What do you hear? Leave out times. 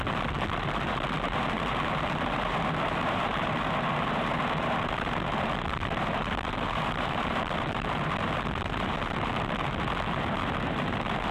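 Alternator-motor e-bike on the move: steady rush of wind and road noise.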